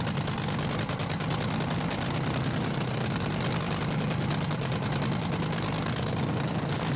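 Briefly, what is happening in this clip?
Top Fuel dragster's supercharged nitromethane V8 running after its warm-up start: a loud, steady, rapid crackling rattle.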